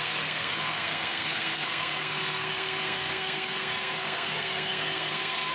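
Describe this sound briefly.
Wravor WRC 1000 horizontal band sawmill cutting lengthwise through a log: the band blade makes a steady sawing noise in the wood over the hum of the machine's motors.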